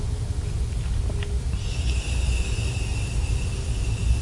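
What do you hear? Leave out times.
Slow, faint breathing through one nostril at a time during alternate nostril breathing (nadi shodhana).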